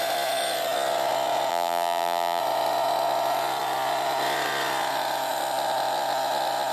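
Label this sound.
nitro RC engine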